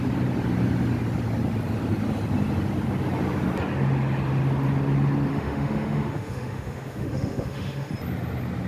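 Road traffic on a busy multi-lane boulevard below, heard as a steady wash of vehicles with a low engine hum that eases off about two-thirds of the way through.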